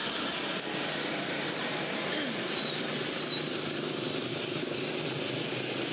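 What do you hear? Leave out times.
Traffic at a town street junction: motorcycles and a pickup truck passing, a steady rush of engine and road noise.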